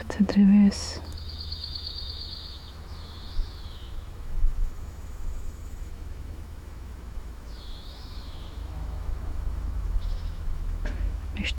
quarry, Marušići, Croatia - void voices - stony chambers of exploitation - poems